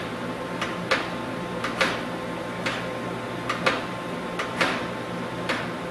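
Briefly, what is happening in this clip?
CNC vertical machining centre stepping its axes from hole to hole under program control.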